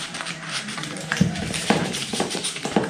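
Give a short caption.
Paper and thin card rustling and crinkling as a card booklet and a folded paper insert are lifted and handled on top of a packaging box, with small scrapes and clicks.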